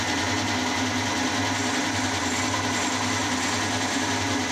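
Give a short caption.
Small milling machine running.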